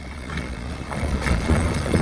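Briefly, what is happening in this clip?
2019 Ford Ranger's 2.3-litre EcoBoost four-cylinder engine running as the truck crawls up a loose-rock hill, with rocks crunching and clacking under the tyres.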